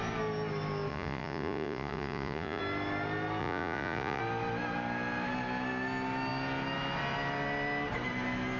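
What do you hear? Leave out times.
BMW Z4 GT3's 4.4-litre V8 at full throttle, heard from the cockpit. The pitch climbs through the gears and drops sharply at each upshift.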